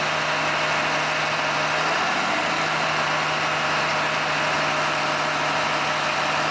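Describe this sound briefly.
Caterpillar 3116 inline-six diesel of a 1998 GMC C7500 running steadily at idle while it drives the Galbreath container handler's hydraulic lift arm.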